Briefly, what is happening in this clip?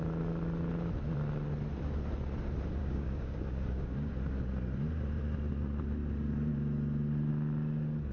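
Motorcycle engine heard from on board, repeatedly rising in pitch as it accelerates, dropping back at each gear change, and holding steady at cruise in between.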